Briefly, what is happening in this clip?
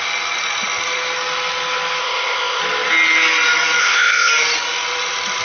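Corded angle grinder running with a steady whine.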